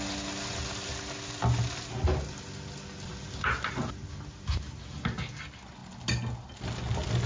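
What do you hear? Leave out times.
Vegetables frying in a pan with a faint sizzle while a wooden spoon stirs and scoops them, with a few sharp clacks of utensils against the pan and cutting board.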